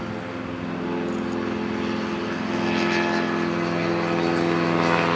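Jodel D11-based light aircraft powered by an automotive diesel engine driving the propeller directly, running steadily at taxi power. It gets a little louder about halfway through.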